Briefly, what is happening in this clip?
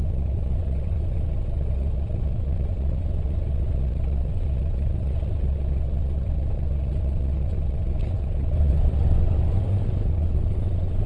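Toyota Prado's 3.0 L 1KZ-TE four-cylinder turbo-diesel running steadily through a 3-inch aftermarket exhaust with a vortex muffler.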